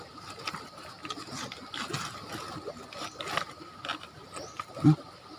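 Irregular clicks and scrapes of loose pebbles shifting and knocking together under hands and sandals while a hook is worked out of a small eel on the stones, with one duller knock near the end.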